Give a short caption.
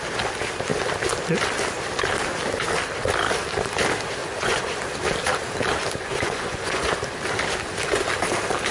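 Footsteps of someone walking along a wet, partly snow-covered track, a series of short, sharp steps at an uneven walking pace.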